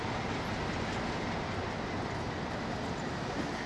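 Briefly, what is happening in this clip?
Diesel-hauled freight train passing close by: locomotive engines running and wheels rolling over the rails with a clickety-clack, steady and loud throughout.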